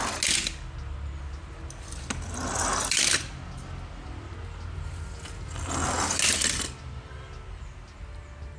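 Three times, a die-cast metal toy car rolls along a corrugated plastic board with a rushing sound that grows louder, then drops into a cardboard box of other die-cast cars with a sharp metallic clink.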